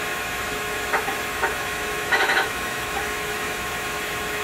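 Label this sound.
computer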